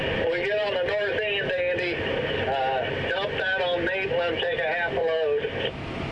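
A voice talking, thin and narrow as through a two-way radio, for most of the first six seconds, over the steady drone of farm machinery engines. The engine drone grows louder near the end.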